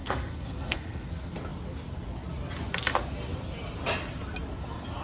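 Restaurant dining sounds: a steady low hum of the room with several sharp clinks of tableware, the loudest a little past the middle.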